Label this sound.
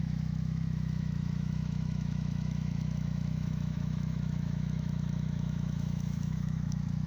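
motorcycle exhaust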